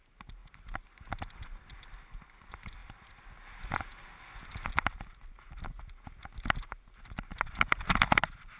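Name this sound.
skis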